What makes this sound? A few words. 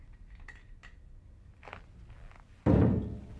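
pouring liquid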